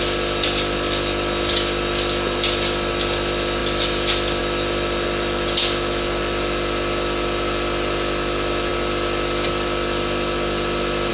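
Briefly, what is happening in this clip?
Aquarium pump running with a steady hum of several tones over an even hiss.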